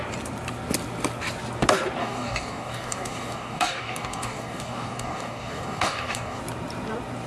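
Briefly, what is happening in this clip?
An axe chopping into a large log.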